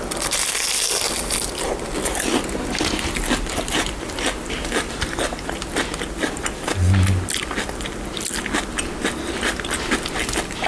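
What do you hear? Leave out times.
Close-miked biting and chewing of crispy deep-fried breaded shrimp donuts.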